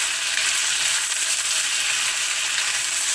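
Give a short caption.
Chopped chayote, carrot and pork sizzling in a hot wok, stirred with a wooden spatula, with a few light taps against the pan.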